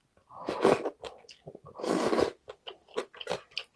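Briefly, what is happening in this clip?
Close-up crunchy chewing of cucumber kimchi, many quick crisp crunches.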